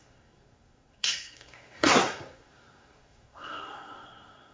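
Over-long fret wire being nipped off with fret cutters: two sharp clicks about a second apart, the second louder, followed near the end by a brief fading ringing tone.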